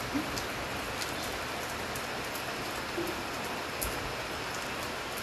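Steady rain falling: an even hiss with scattered sharp taps of single drops striking a hard surface close by, one louder tap about four seconds in.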